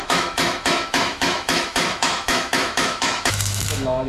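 A hammer striking metal in a steady, even rhythm of about three and a half blows a second, each blow ringing. Near the end the hammering stops and the steady hum of an electric arc welder takes over.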